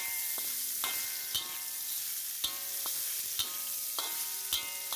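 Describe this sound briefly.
Chicken pieces sizzling as they are stir-fried in a stainless steel pan, with a metal spatula scraping and knocking against the pan.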